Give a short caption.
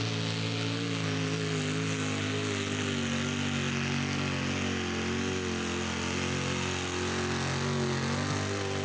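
Mud racing truck engine at full throttle.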